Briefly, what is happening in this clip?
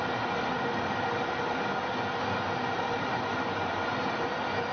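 Stadium crowd noise with a steady drone of many horns blown together in the stands, unbroken throughout.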